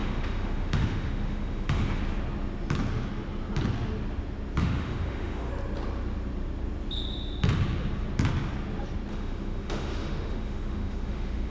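A basketball bouncing on a hardwood gym floor during play, in irregular dribbles roughly once a second. There is one brief high squeak a little past halfway.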